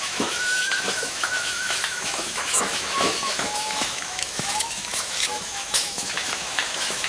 Mapia- church of Santo Daime- preperations to make Ayahuasca drink. This is the sounds of the scraping of Banisteriopsis caapi, the DMT holding ingredient. The songs are called hinario's and are received from the plant spirits.